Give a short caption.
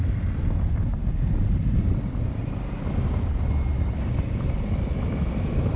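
Adventure motorcycle riding up a gravel track, its engine running steadily at low speed under heavy wind rumble on the helmet-mounted microphone.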